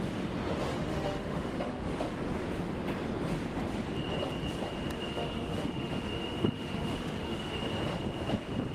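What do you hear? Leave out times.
R160A subway train pulling out of the station.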